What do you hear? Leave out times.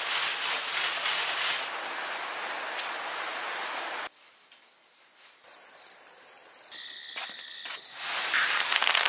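Fresh tea leaves rustling and crackling on a large bamboo tray as they are shaken and tossed. After the leaves stop, night insects trill steadily.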